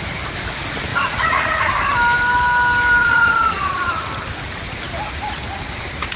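A rooster crowing once, faint, starting about a second in: a rough opening, then a long held final note that drops in pitch at the end.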